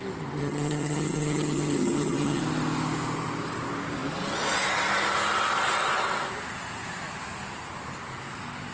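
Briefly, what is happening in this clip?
Cars and trucks driving past on a street.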